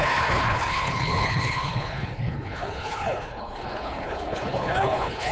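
Basketball game play in a gym: a ball bouncing on the hardwood court and sneakers squeaking, over the murmur of spectators' voices.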